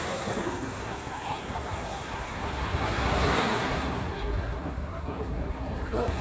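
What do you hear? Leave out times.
Steady wash of sea surf on a sandy beach, swelling now and then, with wind blowing on the microphone.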